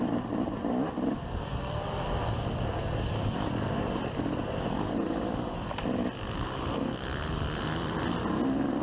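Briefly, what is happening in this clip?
Off-road motorcycle engine heard from on board, revving up and dropping back again and again as the rider accelerates and shifts through the gears, with wind rushing over the microphone.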